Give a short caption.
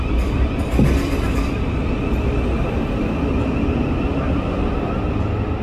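Class 707 Siemens Desiro City electric multiple unit pulling out of the platform: a steady rumble of wheels on rails.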